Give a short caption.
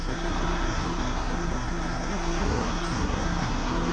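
Tractor diesel engine running with its silencer removed, heard from inside the truck container as the tractor is driven up the steel loading deck.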